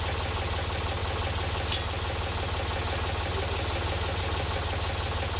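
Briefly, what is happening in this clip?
Heavy engine idling steadily, with a strong low hum, likely the crane truck holding the wheelset. A few sharp clicks stand out now and then.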